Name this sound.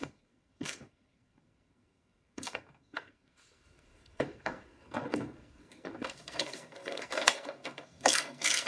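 ratchet wrench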